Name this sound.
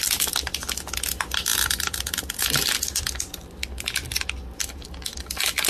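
card pack wrapper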